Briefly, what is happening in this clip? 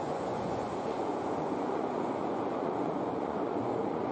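Electric subway train pulling out of an underground station. Its motors whine upward in pitch as it picks up speed, over a steady rumble of wheels and running gear as it heads into the tunnel.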